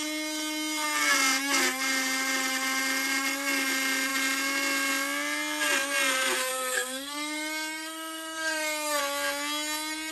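Dremel rotary tool in the 565 router attachment, running a 561 spiral cutting bit through a wood-skinned foam-core wing. The motor holds a steady high-pitched whine that sags in pitch and recovers as the bit bites into the material, about two seconds in and again around six to seven seconds.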